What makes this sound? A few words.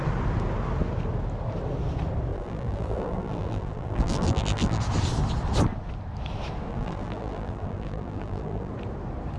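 wind noise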